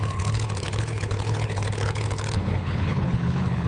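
Loud monster truck engines running as the trucks drive past in a parade, a deep steady rumble. The sound changes abruptly about two and a half seconds in, when the upper hiss drops away and the rumble continues.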